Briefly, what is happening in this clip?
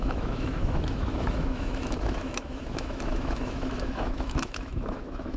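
Mountain bike ridden fast down a dirt trail: a steady rumble of tyres and wind buffeting the microphone, broken by frequent clicks, knocks and rattles from the bike over bumps.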